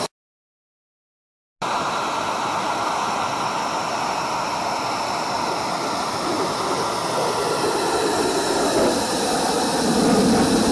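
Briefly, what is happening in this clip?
F-22 Raptor's twin Pratt & Whitney F119 afterburning turbofans during a display flight.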